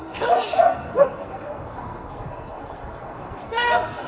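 A dog yipping, several short high-pitched yaps in the first second and a half and another just before the end, with quiet outdoor background noise between them.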